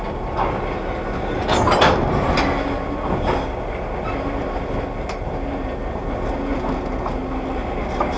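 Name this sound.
train car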